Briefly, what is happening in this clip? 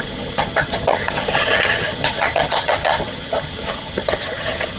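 Small dog yapping in play: short, sharp yaps in bursts.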